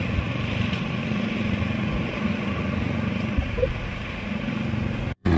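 Petrol walk-behind lawn mower engine running steadily while cutting grass. Near the end it gives way to a much louder ride-on lawn tractor mower engine running.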